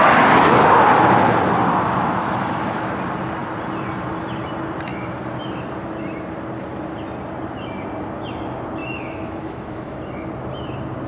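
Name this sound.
diesel locomotive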